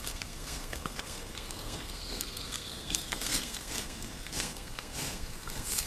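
Wild boar piglets rooting and scuffling in a muddy wallow: scattered rustles, clicks and patters in wet soil and leaf litter, busier and louder in the last couple of seconds. A faint thin high whistle sounds briefly near the middle.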